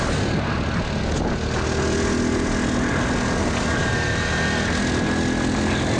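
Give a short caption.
ATV engines running hard off-road, revving up and dropping back again and again as the quads ride.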